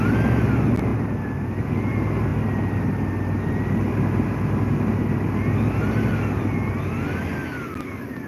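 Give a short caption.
Engine running with a thin, high alternator whine.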